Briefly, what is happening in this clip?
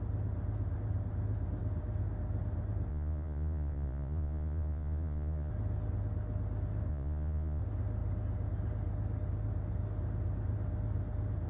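Steady low rumble of a 1975 AM General transit bus heard from inside the passenger cabin.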